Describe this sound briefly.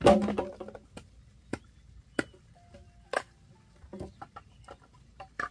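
Saw cutting through a bamboo pole.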